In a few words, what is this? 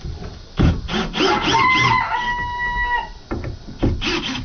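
rooster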